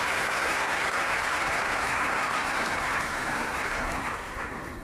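An audience in an auditorium applauding, a steady spread of clapping that tapers off over the last second or so.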